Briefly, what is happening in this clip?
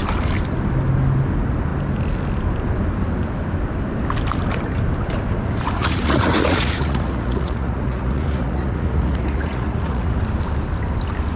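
Steady wind rumble on the body-worn microphone, with several brief splashes from a hooked coho salmon thrashing at the surface.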